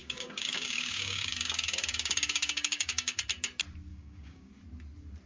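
BMX rear hub freewheeling, its ratchet clicking in a fast, even run for about three seconds as the cranks and chain are turned by hand, then stopping.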